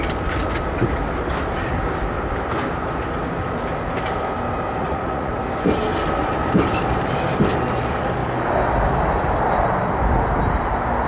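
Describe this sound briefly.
Passenger train standing at a station platform, its engines giving a steady low rumble.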